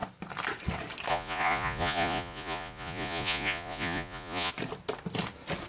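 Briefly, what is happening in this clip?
Thick green slime being stretched and squeezed by hand, giving irregular crackles and pops.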